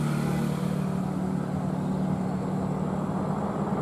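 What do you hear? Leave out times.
Airbus A320 airliner's jet engines running, a steady loud whine with tones that slide up and down, as the jet moves slowly on the wet runway.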